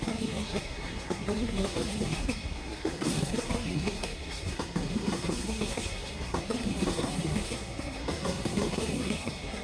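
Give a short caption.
Container wagons of a long freight train rolling past.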